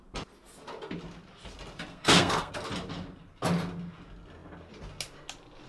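Elevator doors being shut: a few knocks, then one loud bang about two seconds in and another thud over a second later.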